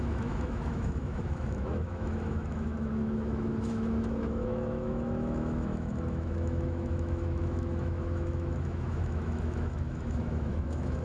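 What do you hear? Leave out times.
Mercedes C63 AMG's 6.2-litre V8 pulling hard on track, heard from inside the cabin. Its pitch climbs and drops again and again as it revs up through the gears and eases off, over steady tyre and wind noise.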